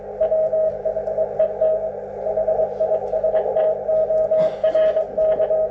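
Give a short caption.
Morse code on an HF radio: a single steady tone of about 650 Hz keyed on and off in dots and dashes over a narrow band of receiver hiss, with scattered faint clicks.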